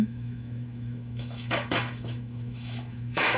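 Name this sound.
humming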